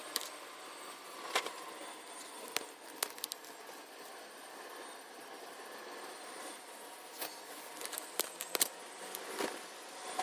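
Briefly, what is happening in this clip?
Steady road and engine noise of a car driving at highway speed, heard from inside, with scattered sharp knocks and rattles.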